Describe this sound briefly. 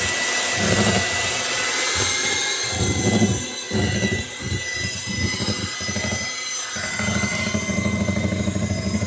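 Electric hand mixer running steadily with a constant motor whine, its beaters churning through banana bread batter as flour is beaten in. The lower churning sound shifts as the beaters move around the plastic bowl.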